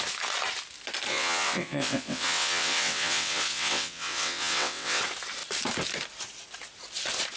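An empty mailing bag being crumpled and scrunched up by hand, an irregular run of crinkles and crackles that keeps going almost to the end.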